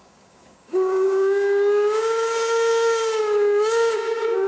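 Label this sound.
steam whistle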